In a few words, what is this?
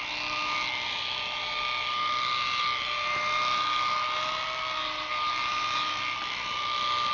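hair clippers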